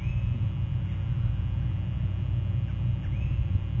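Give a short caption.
Oystercatchers calling.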